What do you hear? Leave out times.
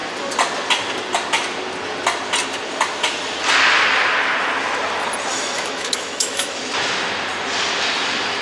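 Truck assembly-line factory noise: scattered sharp clicks and knocks of metal tools and parts over a steady hum.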